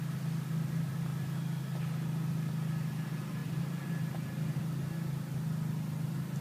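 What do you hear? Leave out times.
A steady, unchanging low mechanical hum, like a motor running at constant speed.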